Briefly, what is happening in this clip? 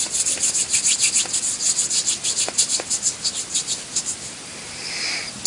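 Hands rubbing quickly back and forth, rolling a piece of modelling clay between the palms, in two spells of fast, even strokes. Light clicks and handling noises come in between.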